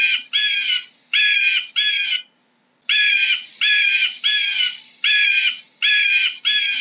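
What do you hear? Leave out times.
Bald eagle calling.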